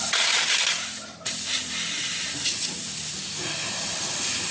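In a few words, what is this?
spray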